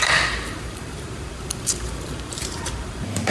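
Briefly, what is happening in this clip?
Sharp plastic clicks as a small slime tub is opened.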